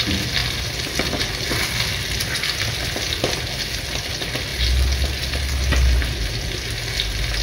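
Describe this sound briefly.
Sole fillets sizzling in oil in a frying pan, a steady fine crackle and spatter, well along in frying and on the verge of burning.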